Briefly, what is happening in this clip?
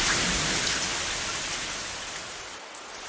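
Torrential rain pouring steadily, with low rolling thunder.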